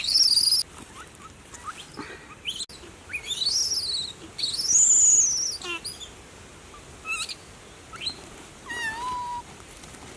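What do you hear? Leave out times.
Loud, high-pitched chirping calls, each a short note that rises and falls, coming in quick runs of several with brief pauses between runs.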